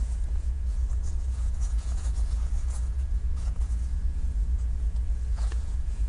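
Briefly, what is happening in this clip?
Light scratching and rustling handling sounds.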